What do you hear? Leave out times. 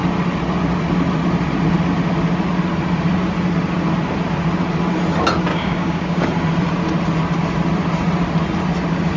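iMac G3 running as it starts up, a steady low hum.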